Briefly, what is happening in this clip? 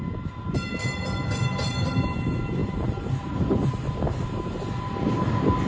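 Green Line Breda Type 8 light-rail train pulling into the station, its motors and wheels running with a steady rumble and hum that grows louder as it comes alongside.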